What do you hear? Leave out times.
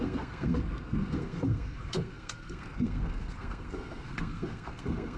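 Boat at sea drifting: irregular low buffeting of wind on the microphone and water against the hull, with scattered small clicks and knocks.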